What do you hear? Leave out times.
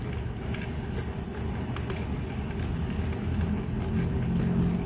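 Hamster licking the metal spout of a water bottle, making quick, irregular small metallic ticks and clicks.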